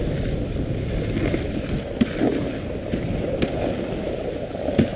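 Dog sled running over a packed snow trail: a steady scraping hiss of the runners on snow, with a few sharp knocks from the sled, the loudest about five seconds in.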